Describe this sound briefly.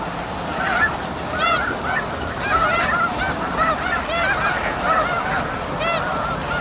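A large flock of snow geese calling continuously, many short honks overlapping into a steady chorus.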